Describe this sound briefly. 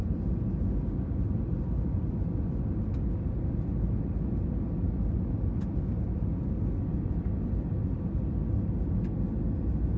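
Cabin noise of an Airbus A320 in flight on its landing approach: a steady low rush of airflow and engine hum with a faint steady tone.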